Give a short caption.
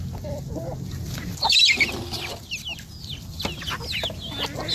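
Chickens clucking and calling while a mixed flock pecks at scattered grain.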